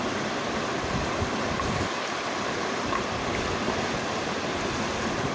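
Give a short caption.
Mountain stream rushing steadily over rocks.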